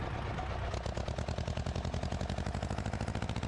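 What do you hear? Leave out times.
Ursus C-335 tractor's two-cylinder diesel engine working under load while pulling a disc harrow.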